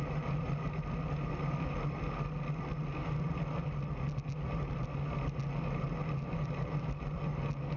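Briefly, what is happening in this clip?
A motor vehicle's engine running steadily at cruising speed, with wind noise on the microphone.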